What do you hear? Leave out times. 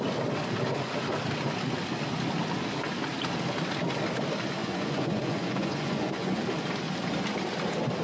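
Night thunderstorm.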